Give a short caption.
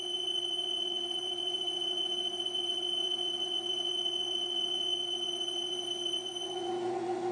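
Metal lathe running with a steady high-pitched whine while a carbide tool turns a steel bar.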